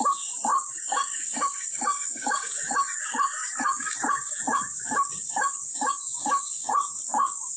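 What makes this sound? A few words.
waterhen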